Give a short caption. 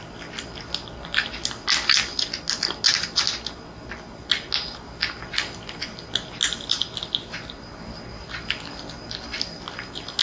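Two young kittens eating soft weaning food from bowls: faint, quick, irregular smacking and lapping clicks of their tongues and jaws.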